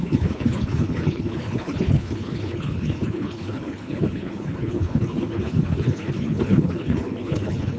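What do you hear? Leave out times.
Steady low rumble of background noise picked up over open video-call microphones, with no distinct event standing out.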